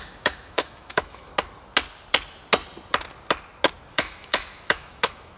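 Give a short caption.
Hatchet chopping a point onto a wooden stick held against a stump chopping block.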